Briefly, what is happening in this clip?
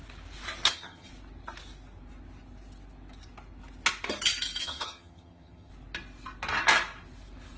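Paper banknotes rustling and slapping down in bundles, with pieces of a broken clay piggy bank clinking and scraping against each other, in irregular short bursts.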